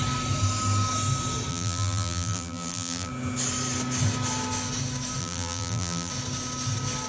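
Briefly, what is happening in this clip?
1325 CNC router's spindle whining steadily while its engraving bit carves letters into a board. The hissy cutting noise grows and fades in stretches as the bit moves from stroke to stroke.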